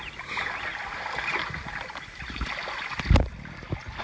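River water sloshing and splashing around a wader as he hauls in a cast net, water pouring off the net, with one loud thump about three seconds in.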